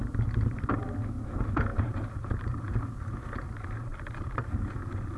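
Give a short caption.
Mountain bike riding along a dirt forest singletrack, heard from a camera carried on the bike or rider: a steady low rumble of tyres on the trail and wind on the microphone, with frequent sharp knocks and rattles as the bike goes over bumps.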